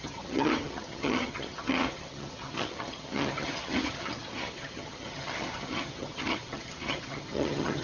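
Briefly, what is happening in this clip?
Close-miked chewing of a mouthful of creamy bowtie pasta salad: soft, irregular wet mouth clicks and smacks.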